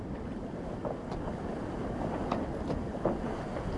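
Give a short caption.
Sailing catamaran under way: a steady wash of water and wind.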